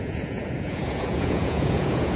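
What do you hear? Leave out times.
Atlantic ocean surf.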